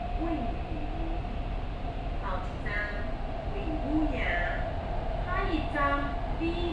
苓雅區正大里, Kaohsiung City - Orange Line (KMRT)
from Cultural Center station to Weiwuying Station